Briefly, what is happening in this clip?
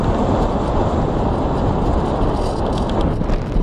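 Steady rush of airflow over the microphone of a camera mounted on an RC glider in flight.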